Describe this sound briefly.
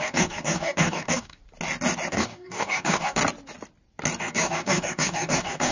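A bare hacksaw blade, held in the fingers, sawing a slot in a white switchboard sheet with fast, short rasping strokes. The strokes come in long runs.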